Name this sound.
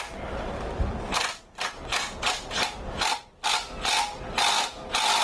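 ratchet wrench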